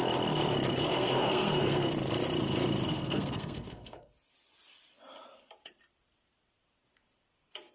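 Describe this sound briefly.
Jawa ČZ 150 single-cylinder two-stroke engine, fitted with a transparent cylinder head, running in fits.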